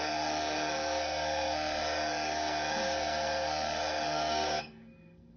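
Four 850 cc fuel injectors pulsing rapidly on a fuel injector cleaner and tester during a flow test, a loud steady buzz that cuts off suddenly about four and a half seconds in.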